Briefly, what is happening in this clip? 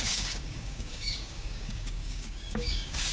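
Soft, brief rustles of powdered spice being sprinkled by hand into a clay pot, with faint bird chirps in the background.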